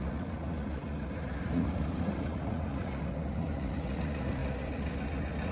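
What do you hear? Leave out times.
Heavy trucks and machinery running on a construction site: a steady low engine rumble with a few short hisses.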